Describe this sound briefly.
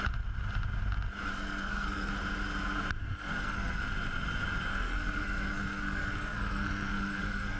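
Helicycle kit helicopter's Solar T62 turbine and rotor running steadily, heard from the open cockpit: a constant high whine over a low drone. The craft lifts off and hovers low.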